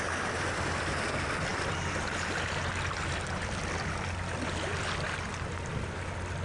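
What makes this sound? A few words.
water waves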